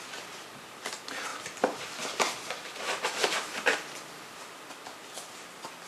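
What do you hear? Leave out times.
CD packaging being handled: scattered rustles, scrapes and small clicks and taps of cardboard digipak sleeves and cases.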